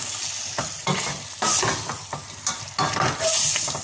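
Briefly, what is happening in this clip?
Wooden spoon stirring chunks of chicken, potato and carrot in a stainless steel pot, with irregular scrapes and knocks against the pot over the sizzle of the pieces frying.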